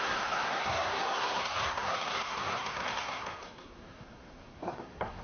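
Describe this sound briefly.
Model train locomotive running along the track close by.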